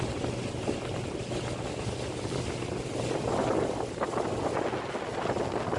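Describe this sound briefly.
Water rushing and wind buffeting the microphone aboard an F101 foiling boat flying on its hydrofoils.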